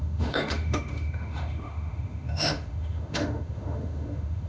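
Steel pry bar clinking against the jaws of a bench vise as it is set in place: a few sharp metal clinks about half a second in, with a thin ring that hangs on for about two seconds. Then two short scraping clanks as the vise is worked.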